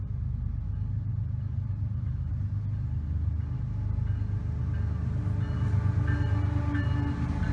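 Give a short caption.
Approaching CSX freight train's diesel locomotive running, a low engine rumble growing steadily louder as it nears.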